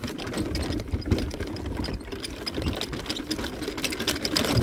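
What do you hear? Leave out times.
Mobility scooter's electric drive motor whining steadily as the scooter rolls over grass, with many small clicks and rattles from the body.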